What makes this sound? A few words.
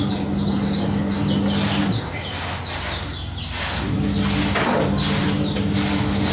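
bird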